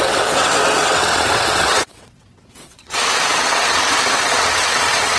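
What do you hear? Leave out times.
Hyper Tough 20V cordless reciprocating saw cutting through tree limbs, the blade sawing back and forth with a steady, loud buzz.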